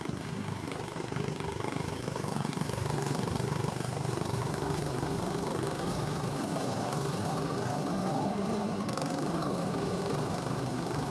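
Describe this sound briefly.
Gasoline engine of a DareDevil remote-control tracked slope mower running steadily under load.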